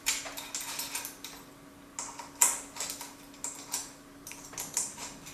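Small irregular metallic clicks and ticks of a 4 mm Allen key and steel bolts being worked and handled while a bicycle stem's faceplate is unbolted, over a faint steady hum.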